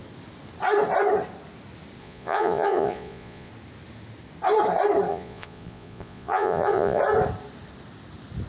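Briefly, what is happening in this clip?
Pit bull barking up at a cat perched out of reach on a fence.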